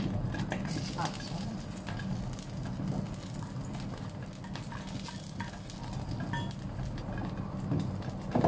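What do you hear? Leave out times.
Egg and long-bean omelette frying in oil in a stainless steel pan.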